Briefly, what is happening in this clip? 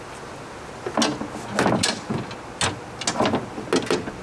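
Anchor poles being set into their plastic holder clips on an aluminum jon boat's gunwale.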